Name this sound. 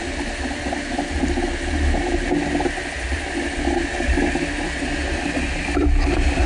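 ship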